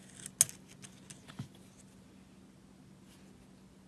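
Nickels clicking against each other as fingers pick a coin out of a laid-out roll on a cloth mat: a few light metallic clicks in the first second and a half, the loudest about half a second in.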